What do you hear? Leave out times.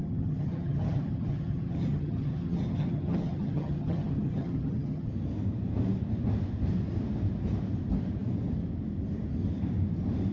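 Two coupled Class 450 Siemens Desiro third-rail electric multiple units running in along the platform, a steady low rumble of wheels and running gear.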